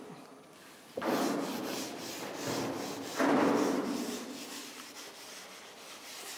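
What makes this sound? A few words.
chalkboard eraser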